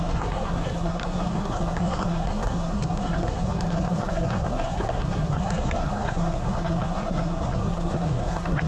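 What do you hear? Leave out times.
Salmon pieces cooking in shallow liquid in a stainless steel pot: a steady simmering bubble with many small scattered pops, over a steady low hum.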